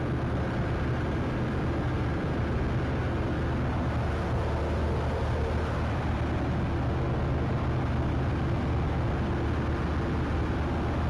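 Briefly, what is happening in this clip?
Combine harvester running steadily while cutting standing grain: an unbroken drone of engine and machinery with a steady low hum.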